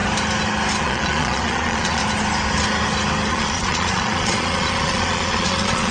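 Small motor running steadily with an even mechanical hum.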